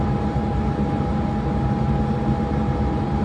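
Cooler Master MasterAir G100M CPU air cooler's fan running with a steady buzzing noise and a thin, steady high whine over it, a noise loud enough that the owner calls it too loud.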